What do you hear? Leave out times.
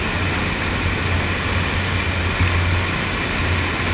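Sea waves washing up the beach, heard faint and muffled through a GoPro's waterproof housing, with a dozen or so sharp ticks scattered through it.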